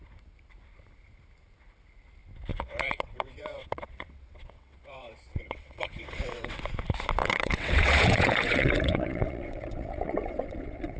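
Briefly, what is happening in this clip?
Water sloshing and splashing around a GoPro as it goes under a creek's surface.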